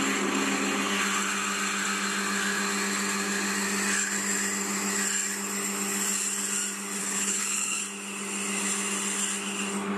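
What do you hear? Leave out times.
Gear-head metal lathe running steadily while a 9.5 mm twist drill bores a recess into spinning solid-brass bar stock: a steady hum with overtones and a hiss above it.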